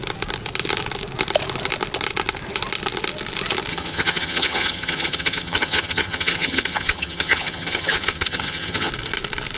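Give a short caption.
Dense, irregular crackling and popping from the pot boiling over its cooking fire.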